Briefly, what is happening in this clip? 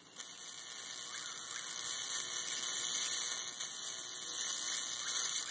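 Electric bug zapper's high-voltage grid arcing through a bug stuck on it.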